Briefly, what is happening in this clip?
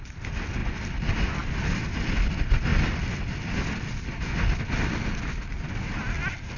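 Strong Arctic wind, about 30 mph gusting to 40, buffeting the microphone as a rumble that rises and falls, with a hiss of blowing snow.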